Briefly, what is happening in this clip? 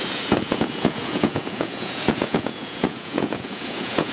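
Fireworks display: aerial shells bursting in a dense, continuous volley of sharp bangs.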